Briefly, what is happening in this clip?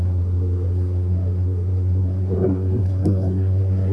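Thunder rumbling: a deep, continuous low rumble that swells several times.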